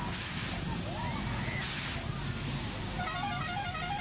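Fairground ride running: a steady loud rush and rumble of machinery with faint shouting voices over it, and a brief run of quick repeated tones near the end.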